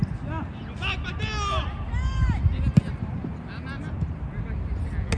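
Indistinct shouts and calls of soccer players on the pitch, short raised voices coming one after another over a steady low outdoor rumble. A single sharp knock sounds about two and a half seconds in.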